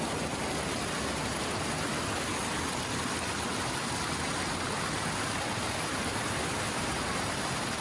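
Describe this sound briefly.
Steady, loud rushing roar of a waterfall.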